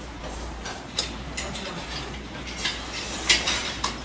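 Eating at a table: scattered light clicks of chopsticks against plates and bowls, a few at irregular intervals, over a steady low hum.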